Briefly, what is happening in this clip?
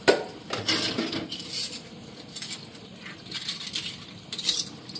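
Dishes and cutlery clinking and clattering against each other and the stainless steel sink as they are washed by hand.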